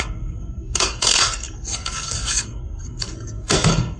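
Hand-held oval paper punch snapping through cardstock to cut out a stamped sentiment: a sharp clack about a second in with a second, louder clack just after, then another pair of quick clicks near the end.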